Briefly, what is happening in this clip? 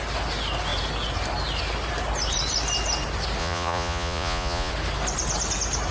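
Steady rain hiss with birds calling.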